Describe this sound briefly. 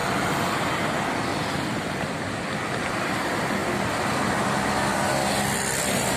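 Road traffic on a busy city street: cars and auto-rickshaws driving past.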